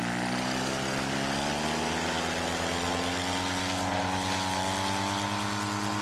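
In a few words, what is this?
ultralight aircraft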